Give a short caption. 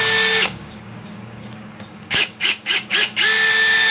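Power screwdriver backing out screws from a power tool's housing.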